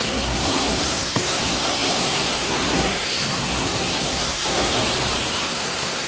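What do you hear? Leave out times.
Carpet extraction wand running.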